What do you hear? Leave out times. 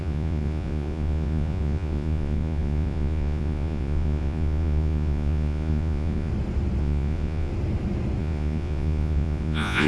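A steady low rumble of large ships' diesel engines, with a deep, even hum.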